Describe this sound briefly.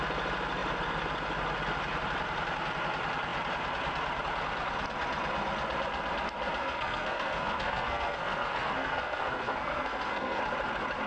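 Single-cylinder Chinese diesel engine in a Wheel Horse garden tractor, running steadily at idle with a rapid, even beat of firing strokes.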